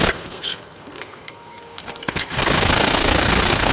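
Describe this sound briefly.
Hand sanding of a steel nakiri knife blade with sandpaper.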